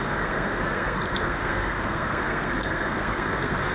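Computer mouse clicks: two quick pairs, a second and a half apart, over a steady low background hiss.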